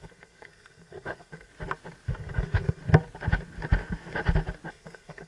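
Helmet-mounted camera knocked and rubbed while the rider adjusts her helmet: irregular clicks and knocks on the microphone, with a run of heavier thumps in the middle.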